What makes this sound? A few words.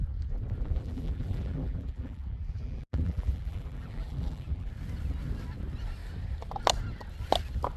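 birds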